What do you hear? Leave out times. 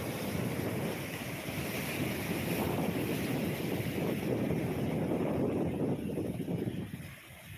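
Sea surf washing and foaming against a rocky shore, with wind buffeting the microphone.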